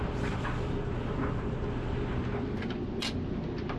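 Rustling and small clicks from a jacket being pulled on and outdoor shoes put on, with a sharp click a little past three seconds in, over a steady low mechanical hum in the room.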